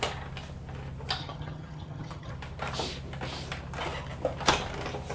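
Sizzix Big Shot die-cutting machine being hand-cranked, rolling a cutting-plate sandwich with a star die and masking tape through its rollers: scattered plastic clicks and scrapes, with a sharp knock near the end.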